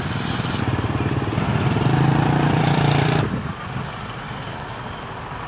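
A motor engine idling with a fast, even throb, which stops about three seconds in and leaves a quieter steady outdoor background.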